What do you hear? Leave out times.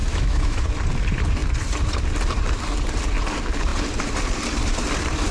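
Wind buffeting the microphone as a steady low rumble, with mountain bike tyres rolling over rocks and gravel, giving a run of small clicks and rattles from the tyres and the bike.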